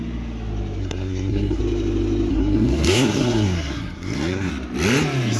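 Car engine idling steadily, then revved up and back down about four times in quick succession from about two and a half seconds in.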